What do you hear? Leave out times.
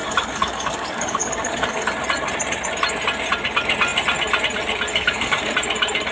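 Engine-driven sugarcane crusher (velna) running as cane stalks are fed between its ribbed metal rollers. The engine runs steadily, with a rapid, even clatter from the gears and rollers.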